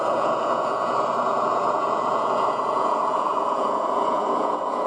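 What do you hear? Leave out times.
Lenz O gauge DB V100 model diesel locomotive running along set track curves pulling a wagon: a steady mechanical running noise.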